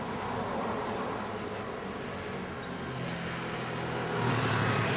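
Street traffic: a motor vehicle's engine running and growing louder, loudest near the end as it comes close.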